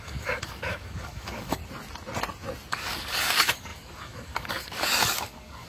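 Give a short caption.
A dog panting as it bites and tears at a coconut's fibrous husk, with several louder bursts of ripping, scraping fibre and small clicks of teeth and claws on the shell.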